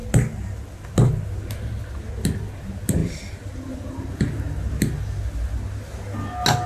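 Metal fork clinking and scraping against a glass mixing bowl while stirring a potato and cornstarch mixture: irregular sharp clicks, the loudest about a second in and again near the end.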